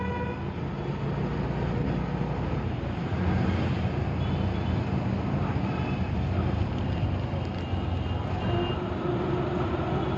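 Steady engine and road noise heard from inside a moving vehicle in city traffic, with several short horn beeps from the traffic around it, one at the start, a few in the middle and a longer one near the end.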